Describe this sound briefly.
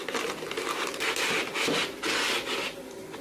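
A cardboard retail box and its packing being handled and opened by hand: irregular taps, scrapes and crinkling rustles as the flaps are opened and the white packing inserts holding the drive are lifted out. A faint steady hum sits underneath.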